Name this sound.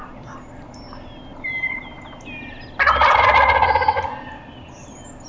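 turkey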